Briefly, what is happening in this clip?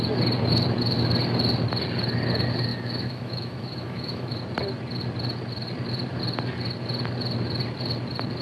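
Crickets chirping steadily, a high, rapid and even pulse that never lets up, over a low steady hum and scattered small crackles from an old film soundtrack.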